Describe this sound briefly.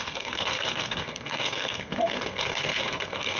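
Foil-plastic instant-noodle seasoning sachet crinkling as it is squeezed and shaken out over a bowl of noodles.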